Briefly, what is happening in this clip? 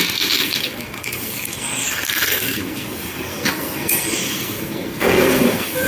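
Plastic feeder dish and lids full of rabbit pellets being handled against a wire cage: scattered light clicks, clinks and knocks.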